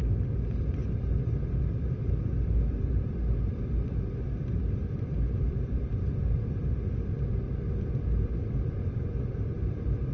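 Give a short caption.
Steady low cabin rumble inside an Airbus A320-214 on its landing descent, from its CFM56-5B engines and the airflow over the fuselage. A few faint clicks come through it.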